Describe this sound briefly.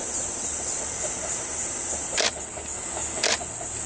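Steady high-pitched drone of summer insects in the forest.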